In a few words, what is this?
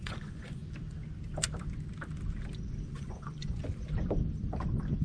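water lapping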